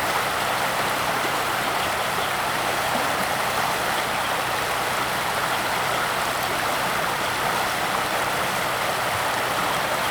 stream, On the embankment, Bird call
Zoom H2n MS+XY
Taitung County, 東64鄉道, 1 April